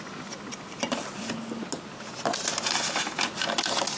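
Foundation paper crinkling and rustling as it is folded back over the edge of an acrylic quilting ruler, with a few light clicks of the ruler being handled on the cutting mat. Two separate clicks come early, then a busier stretch of rustling and clicks in the second half.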